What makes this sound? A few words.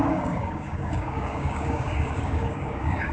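bus horn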